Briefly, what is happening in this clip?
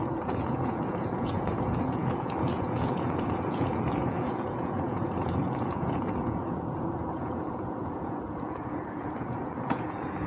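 Steady road and wind noise from a bicycle ride: tyres on the road and air rushing past the camera's microphone.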